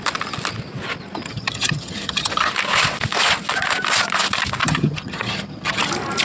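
Hands crushing and crumbling dry, gritty soil clumps: an irregular run of crunches and crackles.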